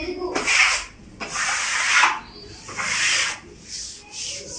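Wallpaper being smoothed onto the wall with a hand smoothing tool: several rough rubbing strokes across the paper, each lasting under a second, with short pauses between them.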